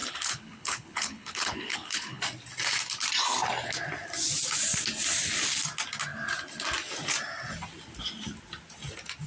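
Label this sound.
paper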